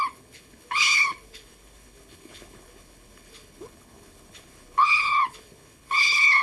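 Kitten meowing four times in two pairs of short, high-pitched mews, each call arching slightly up and then down in pitch.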